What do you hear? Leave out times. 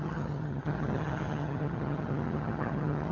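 Suzuki Smash underbone motorcycle's single-cylinder four-stroke engine running on the move, under steady wind and road noise.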